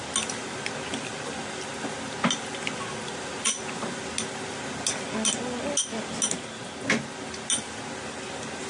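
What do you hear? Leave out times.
A metal spoon is stirring raw chicken pieces coated in curry powder and seasoning in a bowl. It makes irregular sharp clinks and scrapes as the spoon knocks against the bowl.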